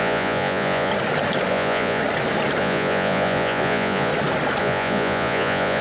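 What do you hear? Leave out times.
Rocky valley stream running over stones: a steady, unbroken sound of flowing water.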